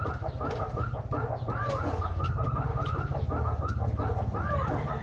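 Birds calling repeatedly in many short chirps, over the scattered light clicks of dried corn kernels being shelled by hand into a metal basin. A steady low hum runs underneath.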